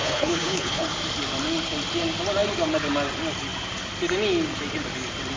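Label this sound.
speech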